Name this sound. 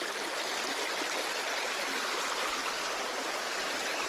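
stream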